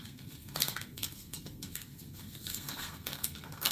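Hands swapping precision screwdrivers: scattered light clicks and crinkly rustling as the tools are picked up and handled, with a few sharper clicks about a second in and near the end.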